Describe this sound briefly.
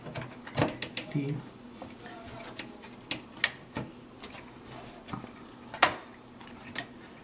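Expansion card being fitted back into a slot of a steel PC case: an irregular string of sharp metallic clicks and knocks from the card's bracket against the case.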